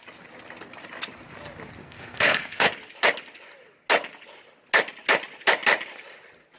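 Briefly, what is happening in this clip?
Handgun shots fired in quick pairs and short strings, several dozen in all.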